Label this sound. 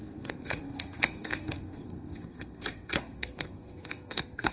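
playing cards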